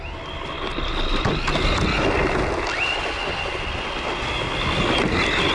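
Electric motor of a 1/8-scale RC rally car (Carisma M48S Audi Sport Quattro S1) whining under throttle. Its pitch climbs near the start and again about two and a half seconds in, over the hiss of tyres on loose dirt, with a few sharp knocks along the way.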